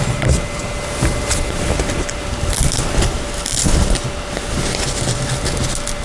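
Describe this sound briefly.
Fabric rustling and hook-and-loop tape being handled as the liner skirt's tape strips are wrapped around the bassinet's metal frame bars and pressed shut.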